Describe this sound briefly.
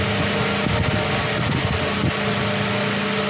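Electric fan running steadily with a low hum, overlaid by small scattered clicks and taps from handling a powder compact and makeup brush.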